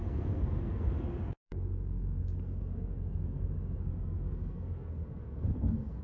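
Steady low rumble of road and engine noise inside a moving car's cabin, cutting out completely for a moment just under one and a half seconds in.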